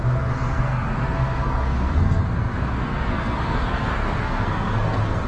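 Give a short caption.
Car driving slowly.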